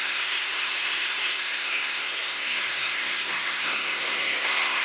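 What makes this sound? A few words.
angle grinder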